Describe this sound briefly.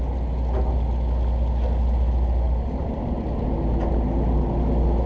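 Fishing boat's engine idling with a steady low rumble.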